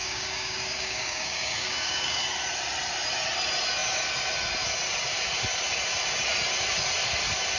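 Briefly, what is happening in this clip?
Cordless drill running steadily, its 3/16-inch bit cutting down through a bolt broken off in an engine head.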